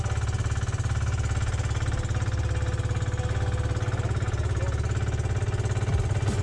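Outrigger fishing boat's engine running steadily under way, a loud, fast, even pulsing.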